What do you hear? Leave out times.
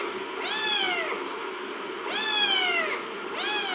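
Kittens meowing repeatedly.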